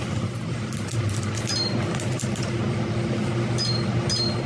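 A few faint clicks of a small hard object being handled in the hands, about two seconds in and again near the end, over a steady low hum.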